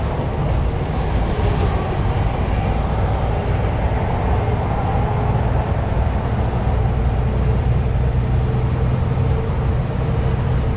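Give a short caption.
Truck driving: a steady low rumble of engine and road noise that does not let up.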